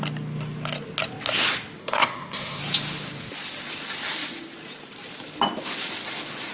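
A knife scraping and knocking inside a silver carp's belly cavity as the black membrane is scraped out, with one sharp knock about one and a half seconds in. After that, a steady hiss with two sharp clicks near the end.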